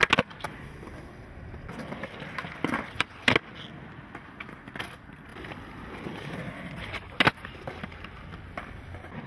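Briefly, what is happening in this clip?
Skateboard wheels rolling over concrete, with sharp clacks of the board being popped and landed during flatground tricks.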